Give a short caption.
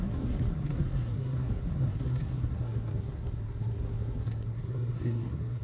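Citroën Traction Avant 15 Six's straight-six engine running steadily at low speed in slow traffic.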